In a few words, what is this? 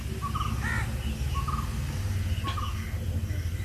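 bird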